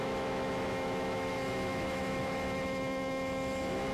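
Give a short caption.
Motors of a radio-controlled model C-124 Globemaster heard from on board in flight: a steady whine of several tones over a rush of air.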